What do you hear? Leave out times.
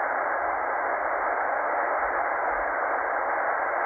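Static hiss from a Tecsun PL-990x shortwave receiver's speaker, tuned in single-sideband mode above the 27 MHz CB channels with no station heard.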